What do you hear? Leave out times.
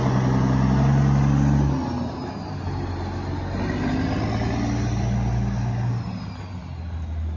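Semi truck's diesel engine running loudly and pulling under throttle, its note stepping up and down a few times.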